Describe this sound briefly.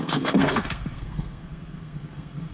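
Scattered dull knocks and thumps in a small open fishing boat.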